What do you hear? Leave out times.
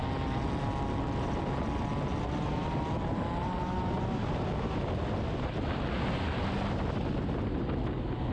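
Four-cylinder Stinger 8 figure-8 race car's engine at racing speed, heard on board, revving up and easing off several times as it accelerates out of the turns.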